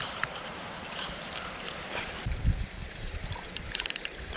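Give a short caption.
Intermittent clicks, ticks and short rattles of fishing tackle being handled close by, a spinning reel among it, in scattered clusters with quieter gaps between.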